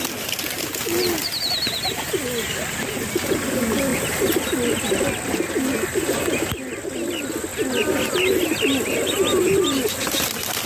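Domestic pigeons cooing, many overlapping calls at once in a steady low warbling chorus. Short high chirps join in during the second half.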